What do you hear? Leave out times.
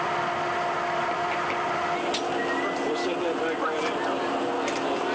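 Steady machinery and ventilation hum inside a submarine's control room, made of several constant tones, with faint voices underneath.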